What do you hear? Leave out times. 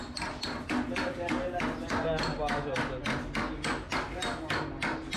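Hand hammer striking a flat steel bar set against a truck radiator's sheet-metal side frame, bending its edge over.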